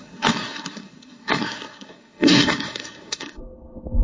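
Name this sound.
pistol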